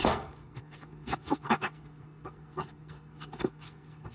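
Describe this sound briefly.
A refrigerator freezer drawer hums steadily while it stands open.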